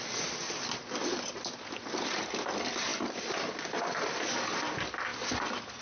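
A large cardboard box being turned over and slid across a wooden tabletop: hissing scrapes of cardboard on wood, with handling knocks and taps on the box.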